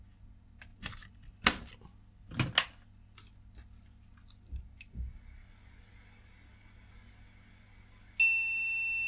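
A few sharp clicks as a RAM module is pressed home into its slot. Near the end the motherboard's beeper starts one long, steady beep, the board's warning that it detects no RAM even with a good DDR module fitted.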